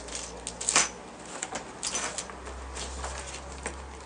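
Small plastic zip bags of CPU-cooler mounting hardware rustling and crinkling in the hands, with light clinks of the small metal parts inside and one sharper click about a second in.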